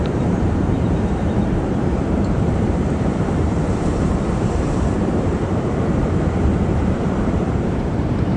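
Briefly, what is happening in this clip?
Steady low rumble of wind on the microphone over rushing river water.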